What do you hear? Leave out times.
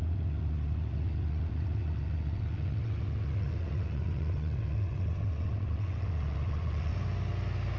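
JCB 3CX backhoe loader's diesel engine running at a steady engine speed as the machine drives and turns on gravel, giving a loud, even, low-pitched drone.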